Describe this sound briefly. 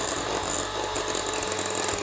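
Electric hand mixer running steadily, its beaters whipping cream cheese and cream in a glass bowl.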